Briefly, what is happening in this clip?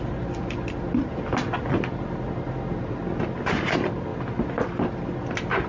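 Scissors cutting open a cardboard box, and the box being handled: a series of irregular sharp clicks, snips and scrapes.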